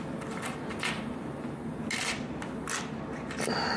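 Pennies clicking against each other and tapping on a wooden table as they are slid off a stack one at a time: about five sharp clicks, roughly a second apart.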